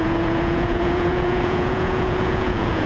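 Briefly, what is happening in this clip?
Inline-four sport motorcycle engine idling at a stop with a short throttle blip.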